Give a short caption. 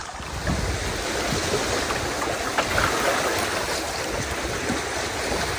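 Wind gusting on the microphone and water lapping against a canoe's hull on a choppy lake.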